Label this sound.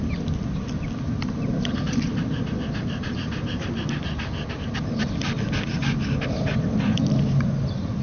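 dog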